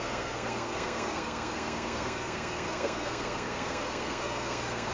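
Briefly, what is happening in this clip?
Straw and husk grinding mill (hammer-type milling machine) running steadily while dry straw and stalks are fed into its hopper and milled to fine powder for livestock feed. Three brief sharp knocks stand out over the steady running.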